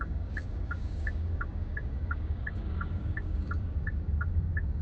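Turn-signal indicator of a Hyundai Kona Electric ticking in a two-tone tick-tock, about three clicks a second, over a low steady road rumble inside the cabin.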